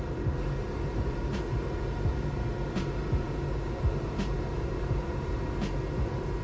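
Steady low machine hum with sharp clicks about every second and a half and soft irregular knocks, as a chisel is worked into the waste of a hardwood dovetail joint.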